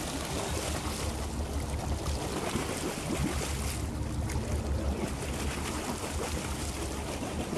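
Steady wind and water noise on open sea from a boat: a constant low rumble under an even hiss, with no distinct sounds standing out.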